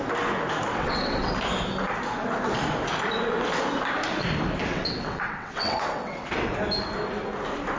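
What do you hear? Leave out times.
Table tennis balls clicking off paddles and bouncing on tables in rallies, the close match's hits mixed with the ball clicks of other games around the hall, over steady background chatter.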